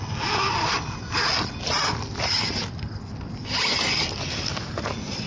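1.9-scale RC rock crawler's electric motor and geared drivetrain whirring in several short bursts as it is throttled on and off while crawling, the loudest burst about four seconds in.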